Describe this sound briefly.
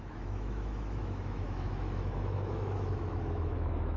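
A car passing close by at low speed.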